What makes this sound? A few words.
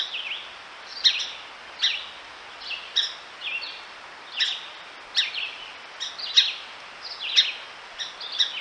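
bird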